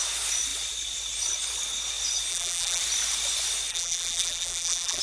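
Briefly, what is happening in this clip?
Night swamp ambience of insects: a steady high trill with regular short chirps over a soft hiss.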